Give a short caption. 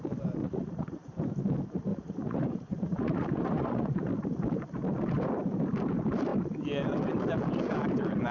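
Strong, gusty wind buffeting the camera microphone, a loud rumbling rush that rises and falls with the gusts.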